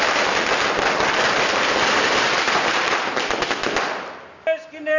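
A string of firecrackers going off in a rapid, continuous crackle of cracks that dies away about four seconds in. Near the end, men start shouting.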